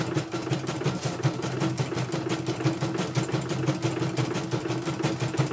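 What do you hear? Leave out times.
Elyana computerized embroidery machine stitching a design steadily: rapid, even needle strokes over the steady hum of its motor.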